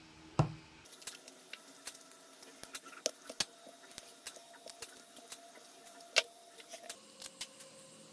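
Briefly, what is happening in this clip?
Irregular small clicks and taps of 3D-printed plastic parts, screws and toy wheels being handled and fitted together by hand.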